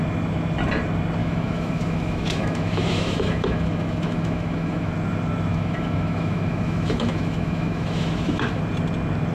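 Spatula stirring cooked rice in a non-stick pot, giving a few short clicks and scrapes against the pot, over a steady low hum.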